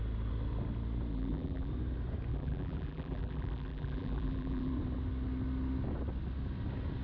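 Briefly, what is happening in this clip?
BMW R 1250 GS boxer-twin engine running under way in fourth gear, with wind buffeting on the microphone.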